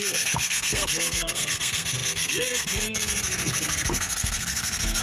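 Diamond plate scrubbed back and forth over a sharpening whetstone to flatten it: a steady, gritty grinding in quick, even strokes.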